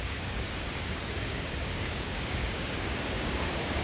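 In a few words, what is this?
waterfall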